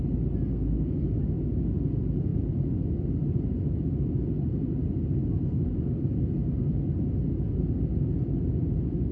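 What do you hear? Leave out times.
Steady jet engine and airflow rumble inside the cabin of an Airbus A320-family airliner during the climb after takeoff, a deep even drone with no changes.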